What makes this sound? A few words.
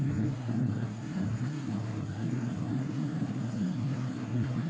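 jet aircraft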